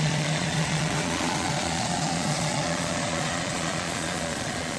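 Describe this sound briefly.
Class 150 diesel multiple unit pulling away: its underfloor diesel engines run at a steady working note with wheel and rail noise.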